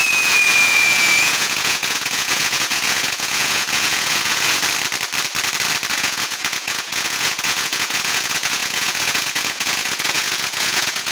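Ground-level firework fountain hissing and crackling densely as it throws sparks. A whistling tone falls in pitch and stops about one and a half seconds in. The shots went off on the ground instead of flying up into the sky.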